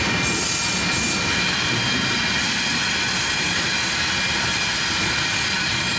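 Coal train's open-top cars rolling past, a steady loud rumble of steel wheels on rail with a thin steady high tone over it.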